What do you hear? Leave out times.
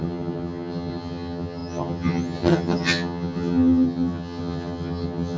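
Vehicle engine and road noise heard inside the cab while driving slowly, a steady low hum.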